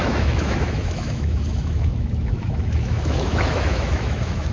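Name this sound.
lake waves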